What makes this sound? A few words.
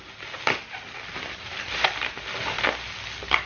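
bubble wrap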